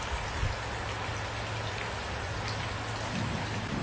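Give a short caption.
Steady rain falling.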